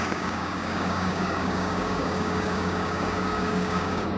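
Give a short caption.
Whirlpool bathtub running, its jets churning and bubbling the water with a steady rush.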